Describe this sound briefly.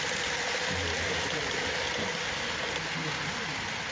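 Model electric freight train rolling along the track: a steady rushing hiss, with voices murmuring in the background.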